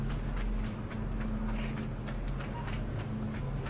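Supermarket background noise: a steady low hum and rumble with quick, regular clicks about four a second.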